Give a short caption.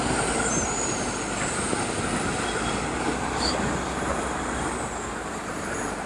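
Excavators and dump trucks working, their diesel engines making a steady mechanical drone. It gets louder and more uneven.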